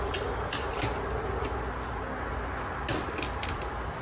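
Sharp clicks and lighter ticks, three close together in the first second and another cluster about three seconds in, as protective foam strips are pulled off the breaker slots of an EcoFlow Smart Home Panel 2.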